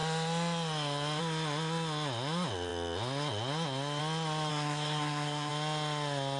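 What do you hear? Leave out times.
Jonsered CS2172 two-stroke chainsaw with a 24-inch bar and Stihl Rapid Super chain, cutting through a large red oak log at full throttle. The engine note holds steady under load.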